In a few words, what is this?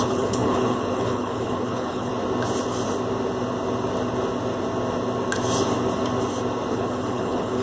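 paint brush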